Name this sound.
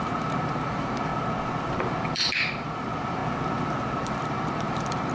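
clicker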